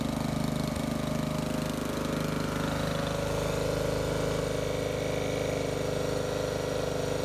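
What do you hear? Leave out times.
Briggs & Stratton Vanguard 14 hp riding-mower engine running steadily just after starting, with a freshly changed oil filter.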